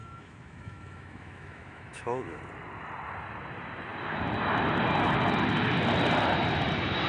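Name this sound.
reversing alarm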